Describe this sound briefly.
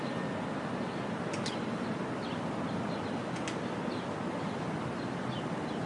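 Steady city background hum.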